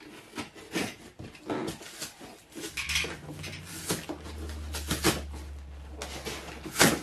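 Long cardboard shipping box being handled and opened by hand: irregular scrapes, taps and rustles of cardboard and tape. A low steady hum joins about two and a half seconds in.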